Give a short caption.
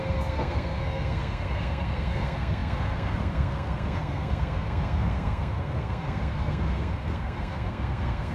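Class 319 electric multiple unit heard from inside the carriage, running over the junction: steady wheel-on-rail rumble with clickety-clack over the joints and points, and a faint steady whine.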